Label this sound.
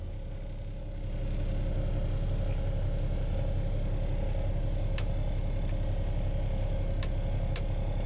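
truck engine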